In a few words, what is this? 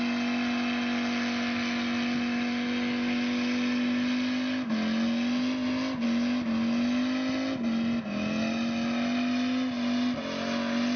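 car engine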